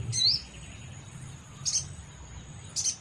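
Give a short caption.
Small birds chirping: a few short, high chirps spaced out.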